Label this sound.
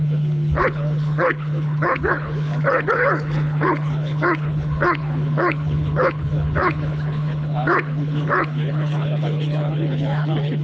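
dog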